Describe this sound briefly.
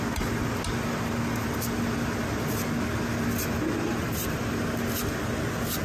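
Chinese cleaver slicing ginger on a plastic cutting board.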